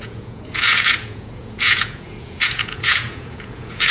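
Small plastic-insulated crimp connectors rattling and clicking in a clear plastic parts box as fingers sift through them, in short bursts about once a second.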